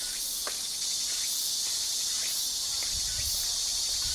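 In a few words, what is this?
cicadas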